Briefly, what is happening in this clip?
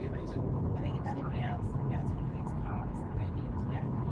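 Steady road and tyre rumble inside the cabin of a Honda e electric car at speed on a dual carriageway, with no engine note.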